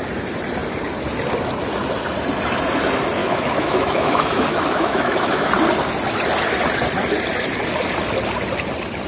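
River water rippling and swirling past the boat, a steady rushing that swells a little in the middle.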